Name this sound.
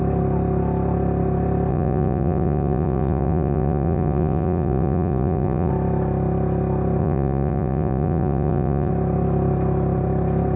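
vehicle engine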